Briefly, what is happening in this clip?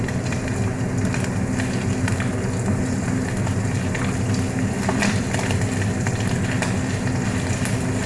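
Food sizzling in a cooking pot, with a few sharp clicks of a utensil against the pot and a steady low hum underneath.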